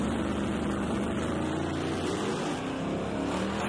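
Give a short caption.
Drag-race cars' engines revving and accelerating hard down the strip in a few short cuts, the pitch climbing as they launch and dropping away as they pass. Crowd voices and shouting run underneath.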